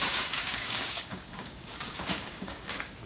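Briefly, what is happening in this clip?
Plastic snack and candy wrappers crinkling as packets are handled and set down.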